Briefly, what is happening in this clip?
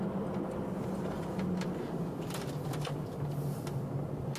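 Car driving, heard from inside the cabin: a steady engine hum with tyre and road noise.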